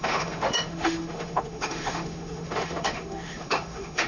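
Metal serving tongs and dishes clinking and tapping against ceramic bowls while zucchini noodles and cherry tomatoes are served: about five sharp clinks, the loudest a little under a second in.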